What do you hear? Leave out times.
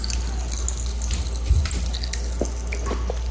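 Popping candy crackling in a child's mouth: scattered small, sharp pops.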